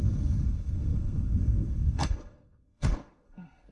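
Two 12-gauge shotgun shots about a second apart, a quick double at a pigeon, the second the louder. A low rumbling noise on the camera microphone comes before them.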